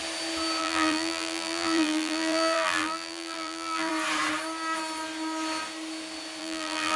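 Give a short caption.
DeWalt plunge router running at full speed in a Trend lock jig, cutting a lock mortise into a door edge. A steady high whine.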